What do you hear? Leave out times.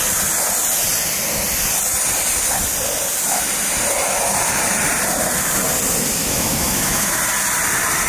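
Nilfisk pressure washer jet spraying water onto car paintwork: a steady, continuous hiss, rinsing foaming prewash off the bodywork.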